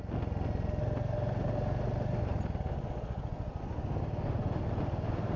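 Royal Enfield Hunter 350's single-cylinder engine running steadily while riding, heard from the rider's seat, fading in at the very start.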